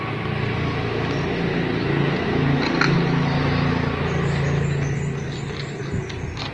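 A steady low motor drone, fading near the end, with a single sharp click about three seconds in and a few faint high chirps in the second half.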